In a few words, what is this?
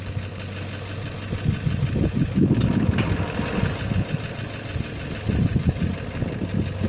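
diesel engine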